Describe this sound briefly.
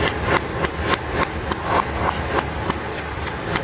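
Large butcher's knife chopping chicken into mince on a wooden log block.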